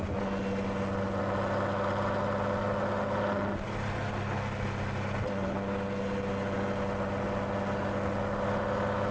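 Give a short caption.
Ferrari GTC4Lusso V12 with a Capristo aftermarket exhaust droning steadily at highway cruising speed, over tyre and road noise. Its note dips or steps briefly several times.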